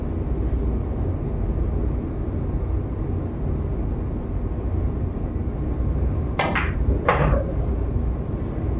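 A pool shot: the cue tip hits the cue ball, then the cue ball clacks against an object ball, two sharp clicks about three-quarters of a second apart, some six and a half seconds in. Under them is a steady low room hum.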